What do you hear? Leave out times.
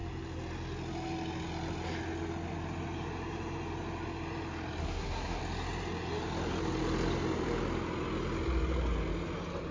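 John Deere 5075E tractor's diesel engine running steadily under load while pulling a mouldboard plough through the soil.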